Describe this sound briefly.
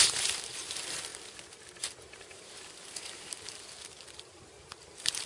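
Rustling and crunching of a person moving through the bush: footsteps in dry forest litter and clothing brushing near the microphone.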